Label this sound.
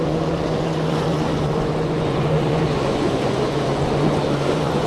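outboard motor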